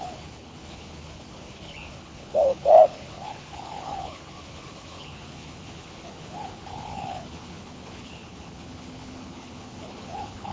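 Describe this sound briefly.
Spotted dove cooing, a decoy bird calling to draw wild doves.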